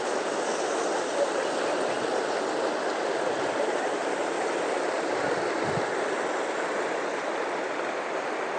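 Steady rush of running water from a garden water cascade.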